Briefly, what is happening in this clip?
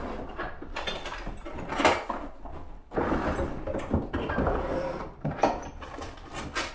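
Wooden drawers of an old chest of drawers being pulled open and pushed shut, with hands rummaging through their contents: several wooden scrapes and knocks.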